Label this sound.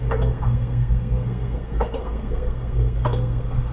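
computer mouse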